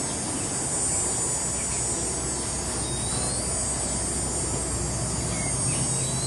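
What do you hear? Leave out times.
Steady, shrill chorus of insects buzzing, with three short rising chirps over it.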